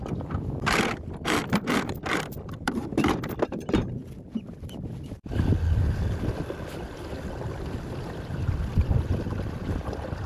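Knocks and scrapes at the bow of a small boat as the anchor is hauled up. After an abrupt change about five seconds in, the boat's motor rumbles low and steady, with wind and water noise as the boat moves off.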